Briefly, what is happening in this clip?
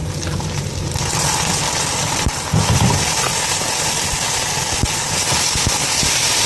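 Chopped onions and bay leaves sizzling in hot oil in a wok.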